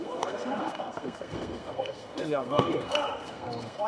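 Futsal ball kicked and bouncing on a hard court floor, a series of short knocks, under background chatter of players' voices.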